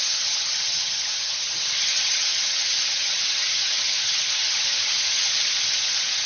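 Shrimp frying in hot butter in a pan: a loud, steady sizzle that swells slightly about one and a half seconds in as more shrimp go in.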